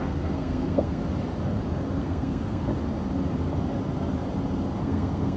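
Steady low rumble of commercial kitchen equipment, running without a break.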